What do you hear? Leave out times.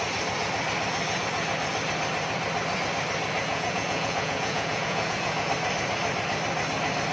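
A 26 hp diesel engine on a mobile circular sawmill running steadily with a fast, even pulse, driving the 70 cm saw blade, which spins free with nothing being cut.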